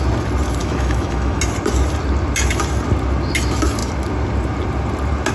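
Metal spatula stirring chicken pieces through thick simmering sauce in a stainless steel pan, with about six sharp clacks of the spatula against the pan from about one and a half seconds in, over a steady low rumble. The sauce is being stirred as cornstarch slurry thickens it.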